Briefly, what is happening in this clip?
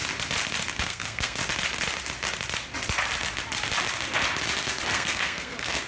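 Firecrackers going off on the street pavement: a rapid, unbroken crackle of small bangs.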